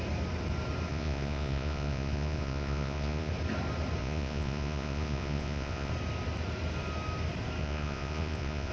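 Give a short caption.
A construction-site reversing or motion alarm gives steady, evenly spaced beeps at a single pitch. Under it runs the steady low rumble of heavy machinery engines.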